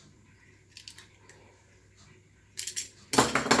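Small metal objects clinking and rattling as tools and hardware are handled on a table: a few faint clicks about a second in, then a loud clatter in the last second.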